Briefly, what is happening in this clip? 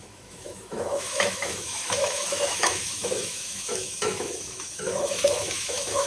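Wooden spoon stirring and scraping chopped onions frying in a coated pot, with a steady sizzle from the hot oil.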